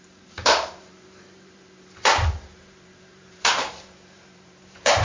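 Open-hand strikes landing on a person's jacket and blocking arms: four sharp slaps about a second and a half apart.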